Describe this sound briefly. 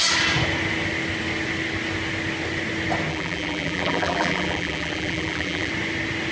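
Cross-cut saw running steadily with a constant hum.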